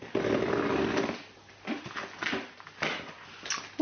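A taped-up shipping parcel being forced open: packaging tears with one rasping sound about a second long, followed by a few crinkles and clicks. A short exclaimed 'oh' comes at the very end.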